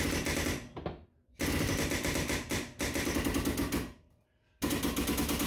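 Air-over-hydraulic pump of a 10-ton bench press chattering rapidly in several bursts as it drives the ram down, building pressure to about 5 ton to form a sheet-steel panel in a jig.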